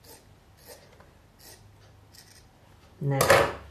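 Scissors cutting through T-shirt fabric: four short snips about two-thirds of a second apart.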